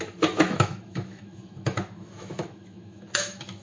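Plastic lid of a Cecotec Mambo kitchen robot being fitted and locked onto its stainless-steel jug: a series of clicks and knocks, the loudest a little before the end.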